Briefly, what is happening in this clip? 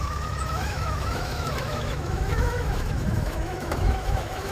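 Electric RC rock crawler's motor and gearbox whining, the pitch wavering up and down with the throttle as it climbs, over a steady low rumble.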